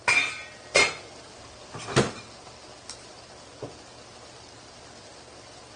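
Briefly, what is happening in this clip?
Metal clanks and knocks of a fork and pot at a pot of boiling potatoes on the stove.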